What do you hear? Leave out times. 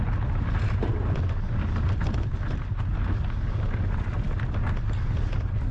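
Steady loud wind rumble on the microphone of a camera riding along on a mountain bike, with frequent small clicks and rattles over it.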